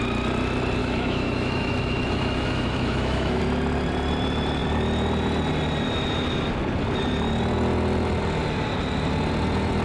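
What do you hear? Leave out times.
Stels ATV 300B quad bike engine running steadily under way.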